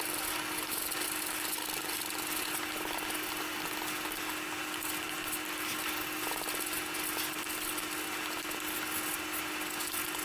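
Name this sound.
paintbrush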